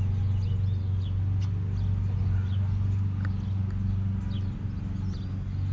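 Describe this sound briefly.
An engine running steadily with a low, even hum, with small birds chirping over it.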